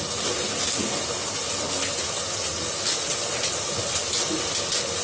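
Chicken and onion-tomato masala sizzling in oil in an open aluminium pressure cooker: a steady hiss with a few small pops.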